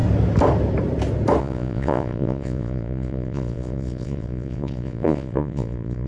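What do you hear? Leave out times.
Heavy cleaver-like knife chopping through a tuna on a wooden chopping block.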